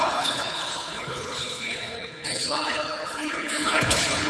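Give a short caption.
Basketball game in an echoing sports hall: the ball bouncing repeatedly on the court while players call out to each other.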